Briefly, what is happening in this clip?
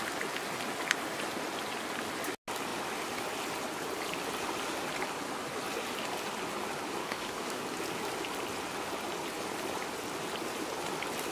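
Steady rushing of a river running close by.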